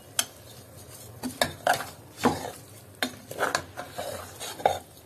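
Metal spoon stirring soaked rice and vegetables in a pan, with irregular scrapes and knocks of the spoon against the pan.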